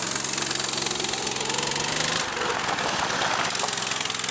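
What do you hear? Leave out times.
Coleman CT200U-EX mini bike's small single-cylinder four-stroke engine run hard, its pitch rising and falling again and again as the rider opens and eases the throttle around the course.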